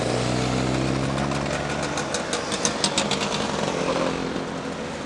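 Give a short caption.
Motor scooters and a motorcycle riding past in a steady stream.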